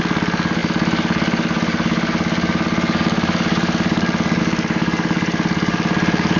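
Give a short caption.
W 239 air-cooled single-cylinder engine running steadily at an even speed on a test stand.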